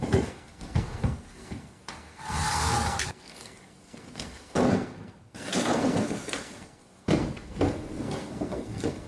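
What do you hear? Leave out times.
Quad roller skates on a hardwood floor: wheels rolling and clattering, with repeated knocks as the skates touch down and stretches of wheel rumble.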